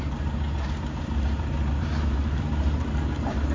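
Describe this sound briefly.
A steady low rumble.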